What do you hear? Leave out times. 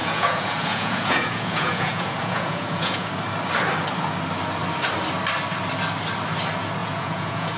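High-reach demolition excavator crushing the concrete walls of a grain silo: a continuous crackle and clatter of breaking concrete and falling rubble over the machine's steady engine drone.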